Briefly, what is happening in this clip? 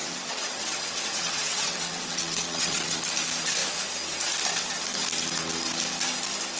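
Sanitaire upright vacuum cleaner running steadily, a low motor hum under a rushing hiss of air.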